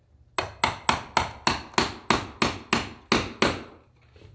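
Hammer tapping on saddle-making tools at a leather saddle seat: about eleven quick, even blows over some three seconds, each with a short ringing tail.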